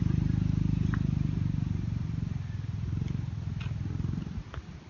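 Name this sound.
engine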